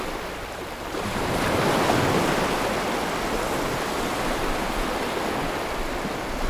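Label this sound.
noise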